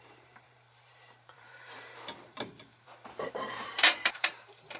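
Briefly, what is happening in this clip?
Clinks, taps and scraping of metal parts and tools being handled: a brass Taco zone valve body, locking C-clamp pliers and a wire fitting brush scrubbing a copper pipe end ahead of soldering.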